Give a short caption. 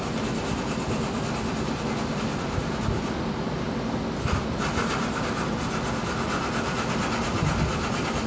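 2H graphite pencil rubbing and scratching across drawing paper in long shading strokes, with a few soft knocks and one sharp click against the drawing board.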